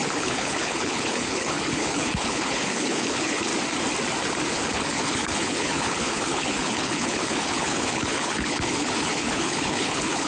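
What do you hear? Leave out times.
A creek running high after rain, a steady rush of water.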